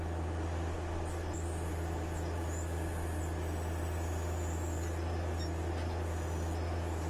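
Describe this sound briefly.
Yanmar compact tractor's diesel engine running steadily at a constant pitch while its backhoe digs and levels dirt.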